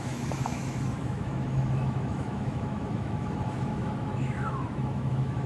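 Steady low hum of a supermarket's refrigerated dairy cases and air handling, with a faint falling tone about four and a half seconds in.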